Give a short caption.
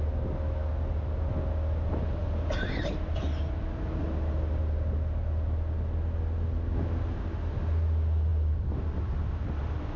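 Car engine and road noise while driving, with a steady low rumble.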